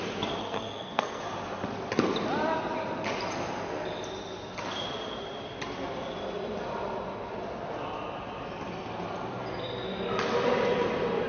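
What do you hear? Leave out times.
Badminton play on an indoor court: sharp racket strikes on the shuttlecock at irregular intervals, short high shoe squeaks on the court floor, and voices in a reverberant sports hall.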